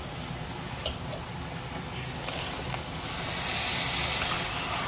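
Sugar-and-milk syrup boiling around freshly added rice in an aluminium pot, a steady bubbling hiss with a low rumble under it that grows louder about three seconds in. A metal slotted spoon taps against the pot about a second in and again a little later.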